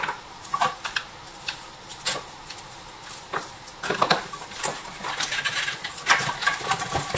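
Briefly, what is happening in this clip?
Irregular metallic clinks, taps and knocks of the parts of an old metal toy bulldozer being handled and worked on, in clusters with short pauses.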